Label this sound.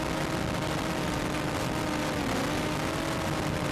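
motor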